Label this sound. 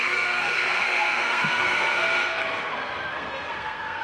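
buzzer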